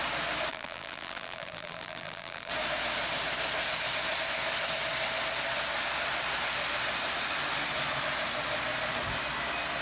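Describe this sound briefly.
Model trains running around the track, a steady whirring and rolling din of motors and wheels.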